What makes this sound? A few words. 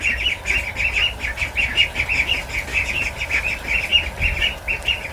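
bird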